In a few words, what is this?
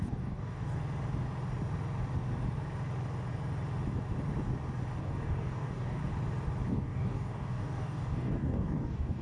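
cask impact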